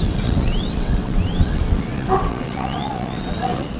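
Animal calls: a series of short rising whistles, roughly two a second, with a few lower, held calls in the middle, over a soft low rumble that fades about halfway through.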